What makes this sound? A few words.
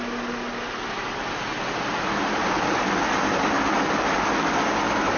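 floor fan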